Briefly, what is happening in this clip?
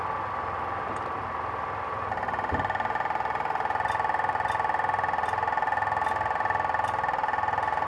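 Film projector running.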